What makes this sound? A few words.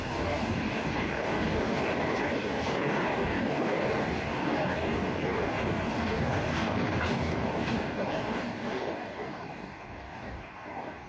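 freight train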